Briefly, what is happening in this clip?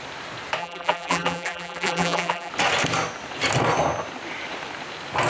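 Hammer blows on a steel rod and on the generator's metal housing as it is knocked apart: sharp metal clanks, some with a brief ringing, mixed with scraping and handling of the loose metal parts.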